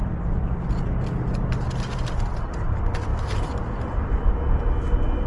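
Steady low rumble of distant road traffic, with scattered short, high chirps and ticks from birds around the feeders.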